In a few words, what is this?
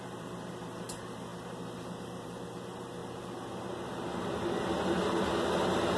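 motor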